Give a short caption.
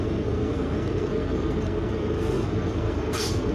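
Double-decker bus running, a steady low drone of engine and body noise heard from the upper deck.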